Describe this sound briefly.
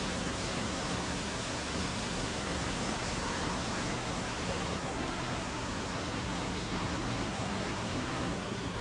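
White water pouring through a river dam's spillway: a loud, steady, unbroken rush.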